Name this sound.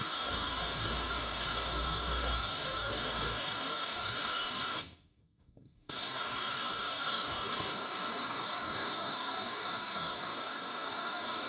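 overlock machine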